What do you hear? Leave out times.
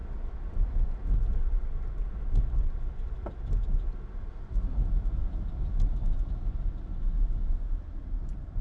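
Car driving in city traffic, heard inside the cabin.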